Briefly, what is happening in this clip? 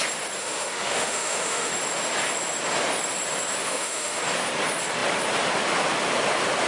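A leaking gas bottle hissing loudly as it vents, tumbling in the churning flood water below a dam spillway, over the rush of the water.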